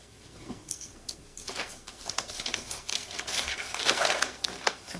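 Rustling of paper and cardboard with irregular clicks and taps as hands rummage through an open cardboard subscription box. A sharp click comes right at the start, and the rustling is busiest about four seconds in.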